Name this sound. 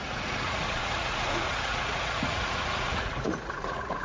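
car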